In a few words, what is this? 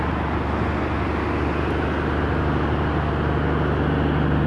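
vehicle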